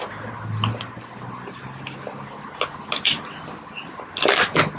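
Soft rustles and light clicks of clear plastic as a sleeved photocard is slid into a pocket of a plastic 8-pocket binder page, with a few sharper crinkles about four and a half seconds in.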